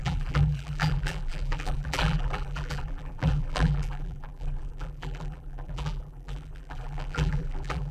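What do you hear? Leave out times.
Plastic palm rest of a Dell laptop being lowered onto the base and pressed down by hand, with many irregular clicks and knocks of plastic as its hooked tabs are pushed to snap in. The palm rest does not seat easily.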